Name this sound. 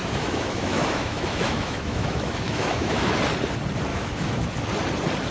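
ocean waves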